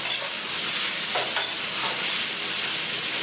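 Pickled mustard greens, pickled chilies and pickled ginger sizzling in hot lard in a wok, stirred with a metal ladle that scrapes over the pan now and then: the stir-fry stage where the pickles are fried until fragrant.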